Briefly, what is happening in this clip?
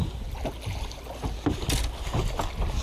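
Wind rumbling on the microphone over water lapping around a small boat.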